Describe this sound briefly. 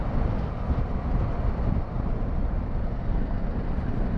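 Kawasaki Versys 650 parallel-twin engine running steadily while riding at road speed, mixed with wind rumbling on the microphone.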